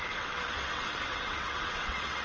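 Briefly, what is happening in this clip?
Go-kart motor whining as the kart accelerates out of a tight corner.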